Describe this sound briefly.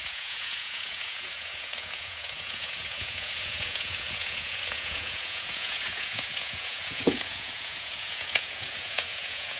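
Chicken pieces sizzling as they fry in oil in a wok, stirred with a metal spatula that scrapes and clicks against the pan at irregular, frequent intervals.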